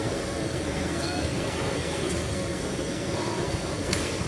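Steady murmur of a basketball game in a reverberant gym, with voices and play. A few short high squeaks, like sneakers on the court, sound through it, and there is one sharp knock about four seconds in.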